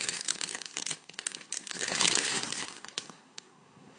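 Clear plastic wrapping crinkling and crackling as a small glass candle is pulled out of it by hand; the crinkling stops about three seconds in.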